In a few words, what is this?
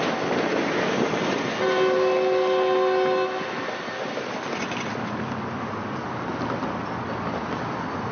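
train horn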